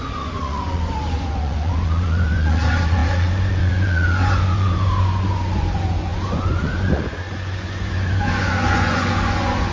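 Fire engine siren wailing in slow sweeps, each rising and then falling back, about every four and a half seconds. Heard from inside the cab over the steady low drone of the truck's Detroit Diesel 60 Series engine.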